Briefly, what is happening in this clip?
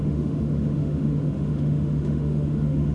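Boeing 737-700 jet engines heard from inside the cabin while taxiing: a steady low hum with a held tone.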